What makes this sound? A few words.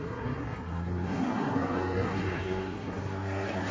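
vehicle engine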